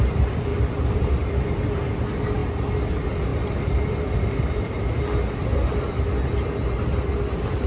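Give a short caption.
Airport moving walkway running beneath the rider.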